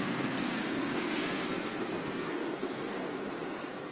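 Airbus A320-214 jet engines (CFM56-5B) running during the landing rollout, a loud, steady roar that swells in the first second or so and then slowly eases.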